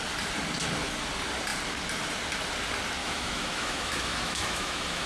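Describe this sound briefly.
Steady rain hissing outside an open window.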